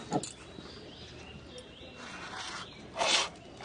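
A person eating rice and fish curry by hand off a steel plate: short, wet mouth and hand noises from mixing and eating. The loudest is a brief hissing burst about three seconds in.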